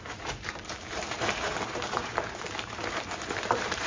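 Geek Fuel packaging bag rustling, with scattered small clicks and crackles, as it is cut and pulled open; the handling grows louder toward the end.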